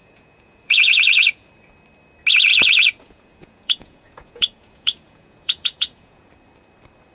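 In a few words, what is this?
bicycle alarm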